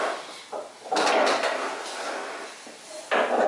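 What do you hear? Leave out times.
Wood River No. 7 jointer plane taking repeated strokes along the edge of a board, its iron cutting shavings from the wood.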